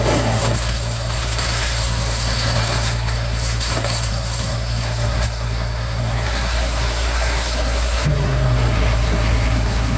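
A motor running steadily with a low hum. About seven and a half seconds in its sound changes, with a wavering pitch rising and falling over it.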